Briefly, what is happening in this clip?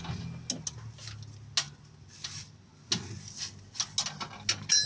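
Ratchet wrench clicking in quick runs of sharp clicks, with metal tools clinking.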